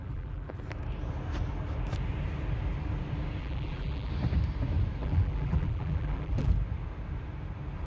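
Car driving at highway speed, heard from inside the cabin: a steady low rumble of road and engine noise, with a few faint clicks.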